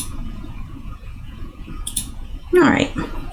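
Computer mouse clicks: single sharp clicks at the start and about two seconds in, then a few more near the end.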